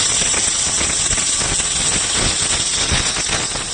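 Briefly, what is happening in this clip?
Arc of a CNC-driven MIG welding torch laying a bead on steel plate, with a steady, dense crackle and a spatter of sparks.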